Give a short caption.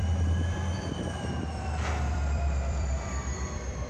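A Norfolk Southern diesel locomotive rumbles deeply as it rolls past.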